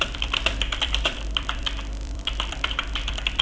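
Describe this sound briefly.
Typing on a computer keyboard: runs of quick keystrokes with short pauses between them, over a steady low hum.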